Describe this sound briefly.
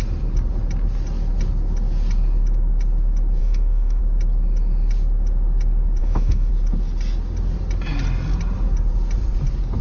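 Steady low rumble of a car's engine and road noise heard from inside the cabin while driving, with faint scattered ticks.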